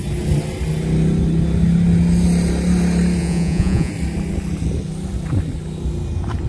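A motor engine running close by, its steady hum swelling for a few seconds about half a second in, then fading, over a low rumble.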